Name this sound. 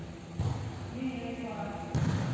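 volleyball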